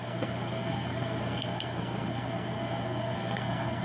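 Steady motor drone with a constant low hum, coming up over the first second and then holding even, with a couple of faint ticks in the middle.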